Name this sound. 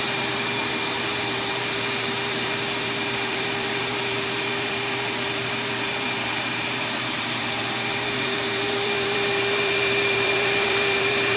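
CNC router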